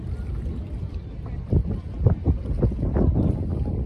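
Wind rumbling on the microphone over open lake water, with water lapping. From about halfway in come a run of uneven splashing slaps, the loudest part.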